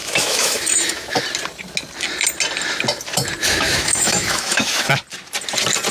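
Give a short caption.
Steel evener, whippletree and chain hitch hardware on a horse-drawn sled clinking and rattling as it is handled, with irregular sharp metallic clanks.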